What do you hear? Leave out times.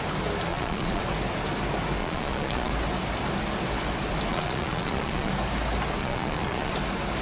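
Steady rain falling on rooftops.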